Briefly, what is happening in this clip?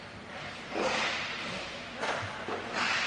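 Roller hockey skates and sticks scraping and clattering on the rink floor: four short noisy swishes.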